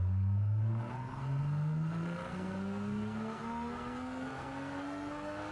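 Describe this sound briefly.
Toyota A90 Supra's turbocharged engine through a catless downpipe and full aftermarket exhaust. It opens with a full pull on the dyno.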